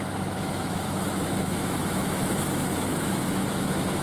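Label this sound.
boat engine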